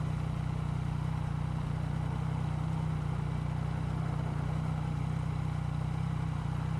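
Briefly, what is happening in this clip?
Yamaha MT-09's inline-three engine idling steadily at a standstill.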